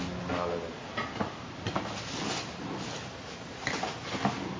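A cardboard shoebox being handled and opened: irregular knocks, scrapes and rustles of the lid and packing.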